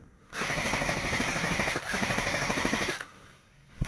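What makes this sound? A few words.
airsoft gun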